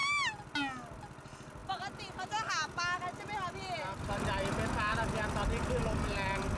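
A high voice singing in long, sweeping lines over the low running of a small fishing boat's engine. The engine rumble grows louder about halfway through.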